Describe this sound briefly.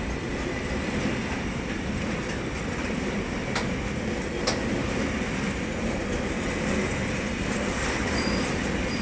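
Container wagons of a long freight train rolling past steadily: a continuous rumble of steel wheels on rail.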